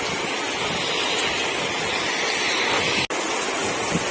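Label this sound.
water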